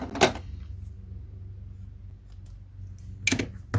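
Roll of double-sided tape being handled: a short rasp near the start as tape comes off the roll, then two quick sharp taps about half a second apart near the end.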